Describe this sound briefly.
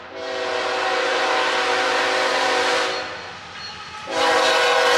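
Locomotive multi-chime air horn sounding a string of about seven blasts, most of them long, each louder than the last as the train approaches. The train's rumble builds under the last blasts.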